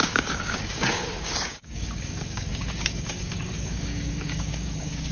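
Footsteps and brushing through wet undergrowth for the first couple of seconds, then an abrupt cut to a steady outdoor background. A constant high-pitched whine runs throughout.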